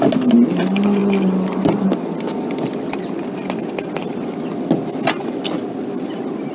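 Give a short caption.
Metal filling knife working ready-mixed filler on a chipboard baseboard.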